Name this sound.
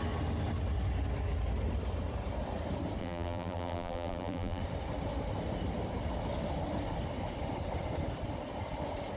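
freight train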